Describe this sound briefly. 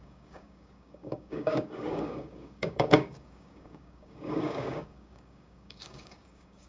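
Hard plastic lunch boxes shaped like freight containers being handled and stacked: short bouts of plastic rubbing and scraping against plastic, with sharp clicks and taps, separated by quiet pauses.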